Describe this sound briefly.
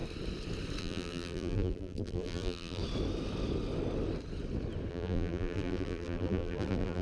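Homemade electric bike ridden fast over a dirt motocross track: wind buffeting the mic and tyres rumbling over the dirt, with a faint high whine that rises and falls.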